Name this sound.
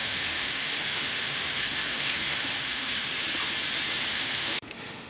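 pouring water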